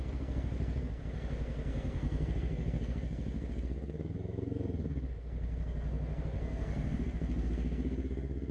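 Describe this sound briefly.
Suzuki GS500's air-cooled parallel-twin engine running through a Dominator GP I aftermarket exhaust at low, steady road speed, with a few brief rises in revs.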